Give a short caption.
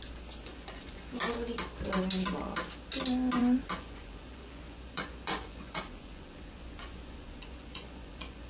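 Kitchen utensils knocking and scraping against a pot or bowl as food is stirred.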